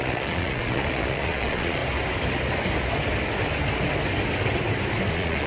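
Shallow river rapids rushing steadily, a continuous even wash of water noise with some low rumble.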